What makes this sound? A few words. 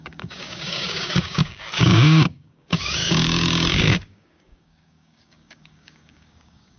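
cordless drill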